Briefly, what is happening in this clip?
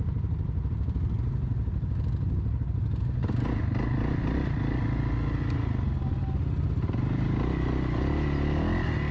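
ATV engine running steadily while riding a trail.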